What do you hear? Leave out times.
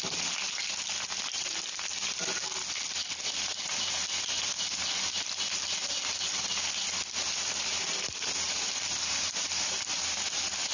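Gram-flour onion pakodas deep-frying in hot oil in a metal kadai, a steady sizzle. Now and then there are brief clicks and scrapes from a slotted spoon stirring them in the pan.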